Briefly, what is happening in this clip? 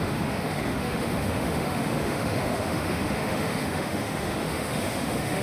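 Small waves breaking and washing up over the sand: a steady rush of surf.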